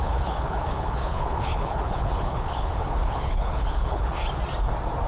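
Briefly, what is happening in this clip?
Steady low rumble with faint, short bird calls scattered through it.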